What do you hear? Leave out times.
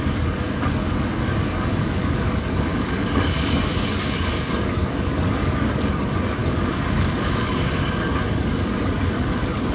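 Running noise of the RETRAM, a vintage ex-Stuttgart GT4 articulated tram, heard from its cab as it rolls slowly along street track: a steady low rumble of motors and wheels on the rails.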